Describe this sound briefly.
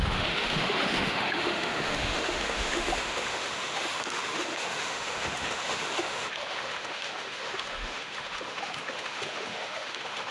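Shallow rocky stream flowing steadily over stones.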